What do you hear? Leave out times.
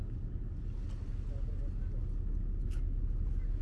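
Wind rumbling steadily on a small handheld camera's microphone, a low, constant buffeting.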